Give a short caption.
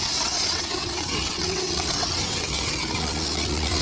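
Water spraying from a garden hose onto a soaped-up motorcycle, a steady hiss.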